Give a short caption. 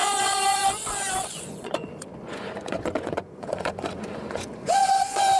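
Angle grinder cutting through a thin metal garden-edging strip.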